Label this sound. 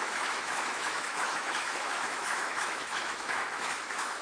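applause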